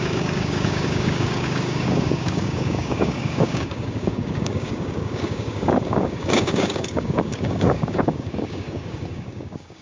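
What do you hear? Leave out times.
Motor scooter engine running with a steady low hum under wind and road noise, with irregular louder surges.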